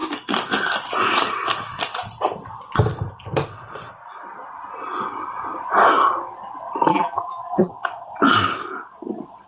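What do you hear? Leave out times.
Small clicks and mouth noises of a person tasting a soft drink: sips, swallows and lip smacks.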